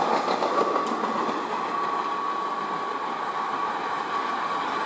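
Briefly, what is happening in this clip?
Vintage New York City subway train running past at close range.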